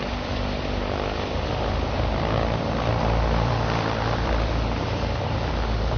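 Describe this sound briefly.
Lockheed Super Constellation's four Wright R-3350 Duplex-Cyclone radial engines running steadily as the airliner rolls slowly past on the runway, a propeller hum with a clear pitch.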